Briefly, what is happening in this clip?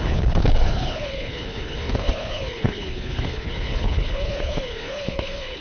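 FPV racing quadcopter's brushless motors and propellers whining, the pitch swooping up and down with each throttle change, over a rushing hiss and a steady high-pitched tone.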